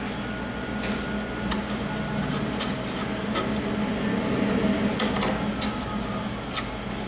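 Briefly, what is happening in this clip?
Hex key turning the screws of a shotgun's quad-rail handguard as they are tightened down: scattered light metal clicks and ticks.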